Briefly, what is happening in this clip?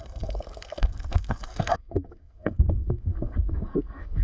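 Muffled underwater sound picked up by a submerged camera: deep rumbling water movement with scattered sharp clicks and knocks.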